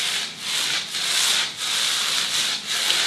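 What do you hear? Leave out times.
Egg and rice sizzling in an iron wok pan, with a spatula repeatedly scraping and chopping against the iron and the rice being tossed.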